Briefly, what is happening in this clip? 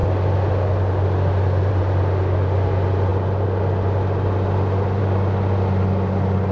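Heavy diesel engine of a bulldozer running steadily under working load.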